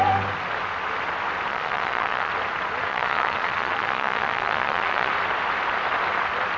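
A held final sung note with vibrato ends about half a second in, then a studio audience applauds steadily.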